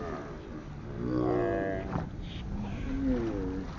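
Two long, drawn-out wordless calls from an excited onlooker: the first is the louder, and the second, near the end, falls in pitch. They sound over a steady rumble of wind and water on the microphone.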